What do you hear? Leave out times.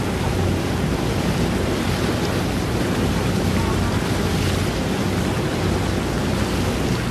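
Steady wind rushing over the microphone mixed with the wash of water, with a faint low hum, like a boat engine, underneath.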